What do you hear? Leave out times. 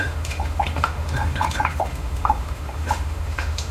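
A utensil stirring melted soap in a glass measuring jug, clinking irregularly against the glass many times.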